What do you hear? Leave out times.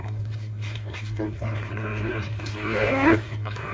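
Newborn Labrador puppies crying in a string of short, high, wavering squeals and whines, some rising in pitch, over a steady low hum.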